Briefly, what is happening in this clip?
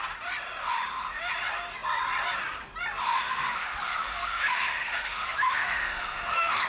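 About fifteen bantam roosters crowing over one another without pause, the calls overlapping so that one crow runs into the next.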